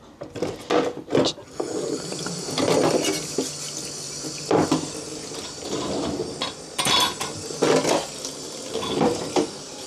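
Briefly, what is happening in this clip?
Kitchen tap running into the sink while dishes are rinsed, with pots, plates and cutlery clattering against each other.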